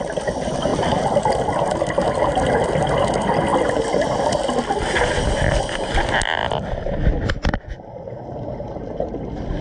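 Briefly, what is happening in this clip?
Scuba diving heard underwater: the regulator's breathing and exhaled bubbles gurgling, surging and easing.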